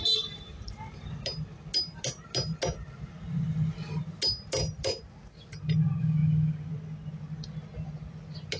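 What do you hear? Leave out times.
Small hammer tapping metal parts inside a sewing machine's head as a part is knocked into place. The taps come in short runs of sharp metallic clinks, each with a brief ring.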